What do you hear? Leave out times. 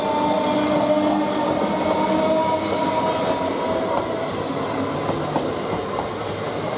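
Howrah–Barddhaman EMU local train running past at speed: a steady rumble with rapid clicking of wheels over the rails, and held tones over it that shift in pitch as the coaches go by.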